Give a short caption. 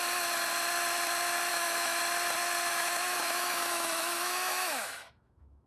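DeWalt DCCS620 20-volt brushless battery chainsaw cutting through a log: a steady electric motor whine with chain noise.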